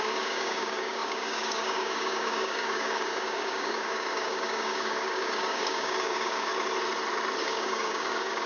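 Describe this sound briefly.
Toro eFlex battery-electric walk-behind reel mower, fitted with a groomer unit, running while cutting grass: a steady motor whine over the rasping hiss of the spinning cutting reel.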